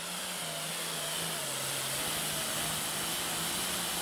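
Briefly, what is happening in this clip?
Turbocharged diesel engine of a Farmall 1206 hot farm pulling tractor running flat out under load while pulling the sled, its note wavering and stepping in pitch over a loud high hiss and growing louder.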